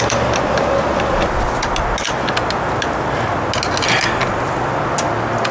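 Scattered short metallic clicks and clinks of a hand wrench working on a car battery's fittings as the new battery is tightened down, a few at a time at irregular spacing.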